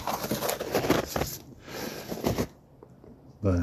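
Close rustling and crunching of someone moving through dry brush, pine needles and old snow, in irregular bursts for nearly three seconds before it stops. A man's voice starts just before the end.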